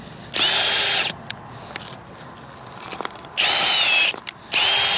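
Ridgid cordless drill with an ice-anchor adapter in its chuck, its motor whining in three short trigger bursts, each under a second long.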